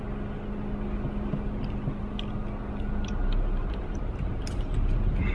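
Outdoor ambience: a steady low rumble with a constant low hum, and scattered short high clicks between about one and a half and four and a half seconds in.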